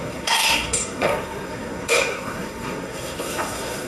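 Three sharp clinks of a glass jar and a metal cocktail shaker being handled on a wooden table, about half a second, one second and two seconds in, followed by quieter handling.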